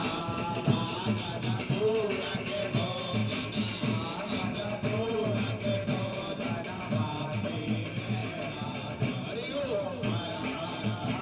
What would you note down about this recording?
During the festival of Durga, Hindus gather every evening to celebrate the Goddess.